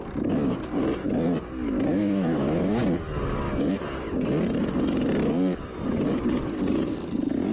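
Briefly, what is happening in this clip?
Yamaha YZ125 two-stroke dirt bike engine with an FMF exhaust, ridden hard: it revs up and down through the gears.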